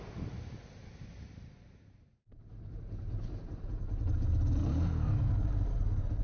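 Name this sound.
motorcycle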